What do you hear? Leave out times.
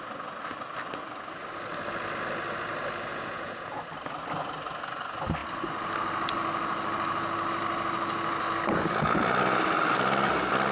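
Ursus C-360 tractor's four-cylinder diesel engine running steadily while pulling a soil implement through a field.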